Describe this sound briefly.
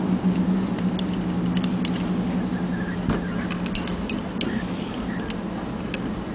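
Metal riding spurs, revolver-shaped with spiked rowels and short chains, clinking and jangling in scattered light clinks as they are handled and set down.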